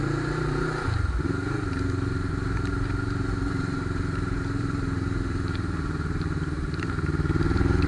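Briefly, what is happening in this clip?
Suzuki GS500's air-cooled parallel-twin engine heard from onboard while riding, its revs climbing and dropping several times.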